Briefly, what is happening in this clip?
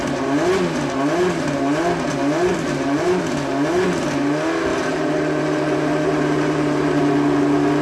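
Williams FW04 Formula One car's Ford-Cosworth DFV V8 running, held at raised revs with the throttle steady.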